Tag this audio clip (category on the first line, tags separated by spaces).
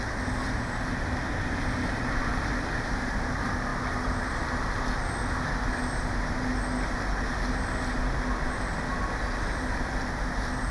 Soundscapes > Nature
nature artistic-intervention alice-holt-forest soundscape data-to-sound phenological-recording weather-data raspberry-pi sound-installation natural-soundscape modified-soundscape Dendrophone field-recording